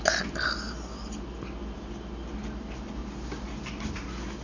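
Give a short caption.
Felt-tip marker scribbling over a shell in quick, dry scratching strokes. A few sharper clicks stand out.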